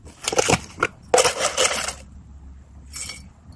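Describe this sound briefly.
Thin plastic food bags crinkling and dried hay rustling as they are handled, with sharp clicks and knocks of a plastic storage box and its lid.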